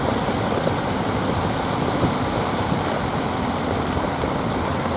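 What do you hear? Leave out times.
Steady hiss of rain and sea surf, an even wash of noise with no break.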